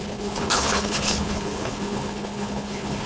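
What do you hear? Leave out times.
Scissors snipping through a folded, napkin-covered dictionary page in short irregular cuts, with the paper rustling as it is handled.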